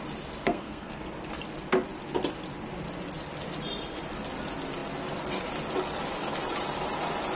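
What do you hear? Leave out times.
Paneer and vegetable gravy with freshly added beaten curd sizzling in a non-stick pan while a wooden spatula stirs it, with a few scrapes of the spatula against the pan.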